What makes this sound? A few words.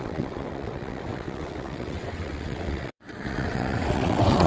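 wind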